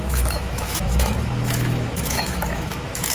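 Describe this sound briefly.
Metal kitchen tongs clicking as crisp, battered fried mussels are set down one by one on a ceramic plate: irregular light clicks and taps.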